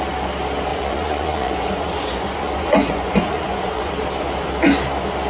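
A man's short fake sneezes: two sharp bursts about two seconds apart, each followed by a softer catch of breath. A steady low hum runs underneath.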